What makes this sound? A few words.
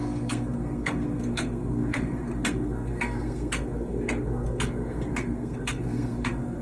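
cuckoo clock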